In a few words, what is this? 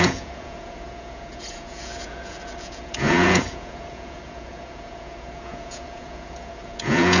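desoldering pump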